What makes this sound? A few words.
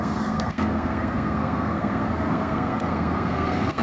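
fire engine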